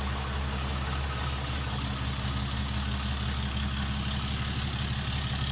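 Ram pickup truck's engine idling steadily, heard from beside the truck and at the exhaust tip. It runs on a freshly replaced air filter and sounds a lot healthier.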